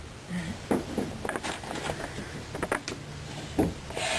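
Rummaging through things in a closet: a few scattered knocks and clicks of objects being handled, and a short rustle near the end.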